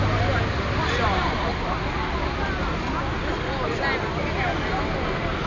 walking on the Road, Traffic Sound, Very many people traveling to the park direction
Please turn up the volume a little. Binaural recordings, Sony PCM D100+ Soundman OKM II